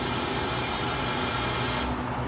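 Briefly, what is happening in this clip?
Steady mechanical hum of a stationary air-conditioned sleeper train.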